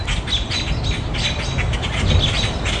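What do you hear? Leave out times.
A flock of blackbirds calling in alarm at a cat: many short, sharp calls repeating and overlapping over a low background rumble.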